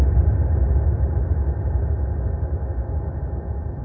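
Deep, low rumble from an edited-in transition, slowly fading and then cut off abruptly at the end.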